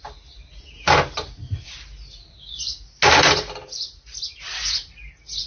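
A steel kadhai set down on a gas stove's metal grate: one loud metal clank about three seconds in, after a softer knock about a second in. Birds chirp in the background throughout.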